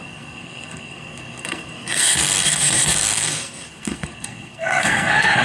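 A rooster crowing near the end: one long wavering call that falls in pitch as it closes. Before it, just past two seconds in, comes a loud burst of noise lasting about a second and a half.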